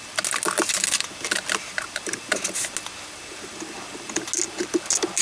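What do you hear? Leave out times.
Hands handling multimeter test leads, alligator clips and a breadboard on a silicone work mat.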